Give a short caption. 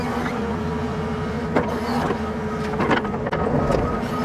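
Doosan crawler excavator's diesel engine running steadily in economy power mode, with a thin hydraulic whine, heard from inside the cab while the bucket digs clay. A few sharp knocks ring out along the way.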